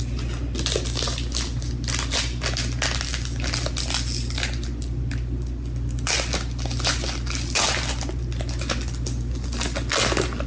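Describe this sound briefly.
Foil wrapper of a Panini Totally Certified football card pack being torn open and crinkled by hand.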